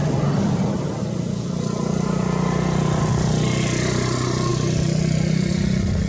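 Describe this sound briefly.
A motor vehicle engine running nearby, swelling as vehicles pass.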